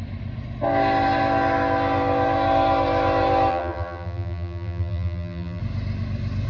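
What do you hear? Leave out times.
A CSX freight led by a GE ES40DC sounds its multi-chime air horn for the crossing.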